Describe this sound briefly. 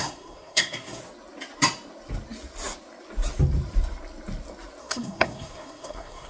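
Kitchen clatter: scattered light clicks and knocks of dishes and utensils being handled, with a couple of dull thumps.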